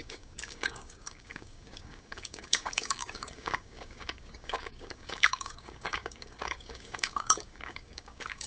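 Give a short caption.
Close-miked chewing and crunching of chocolate-covered potato chips.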